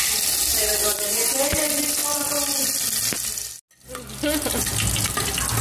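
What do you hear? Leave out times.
Pork lard melting and sizzling in a pan over a wood fire, with a steady hiss and many small crackling pops.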